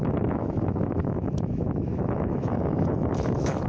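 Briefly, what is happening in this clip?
Wind buffeting the phone's microphone: a loud, steady rushing that starts suddenly and holds throughout.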